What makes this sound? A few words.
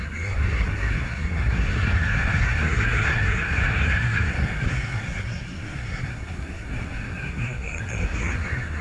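variometer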